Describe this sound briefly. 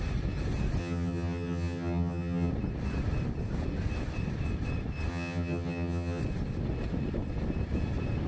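Liugong wheel loader's diesel engine running steady and loud under load as it lifts and tips its bucket into a dump truck.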